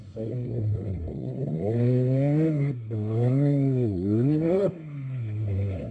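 Off-road rally buggy engine revving up and down in long rising and falling sweeps as the buggy tumbles over. The engine note cuts off abruptly about four and a half seconds in, and a lower steady hum follows.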